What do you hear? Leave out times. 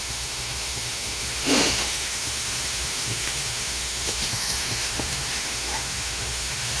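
Diced potatoes frying in oil in a skillet, a steady sizzle.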